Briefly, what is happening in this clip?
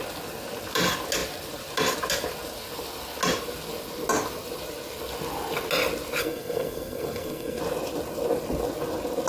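Metal spoon stirring food in a stainless steel pot and knocking against its side about a dozen times at uneven intervals, over a faint sizzle of frying.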